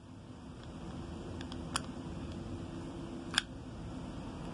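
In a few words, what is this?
action figure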